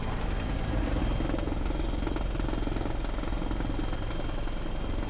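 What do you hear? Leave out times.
Bell 412 helicopter in flight.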